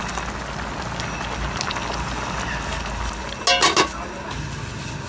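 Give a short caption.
A pot of soup boiling hard over a charcoal fire, a steady bubbling.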